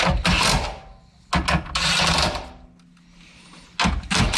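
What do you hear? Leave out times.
Cordless impact driver running bolts on a Honda Insight's IMA battery/IPU box, in about a dozen short bursts of hammering with brief pauses between.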